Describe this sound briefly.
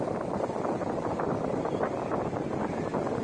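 Steady beach ambience: a continuous rushing noise of wind and surf with a murmur of crowd voices, unbroken throughout.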